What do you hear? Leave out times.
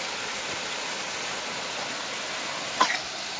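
Steady rush of a small waterfall pouring over rocks.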